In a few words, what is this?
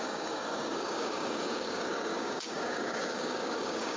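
gas torch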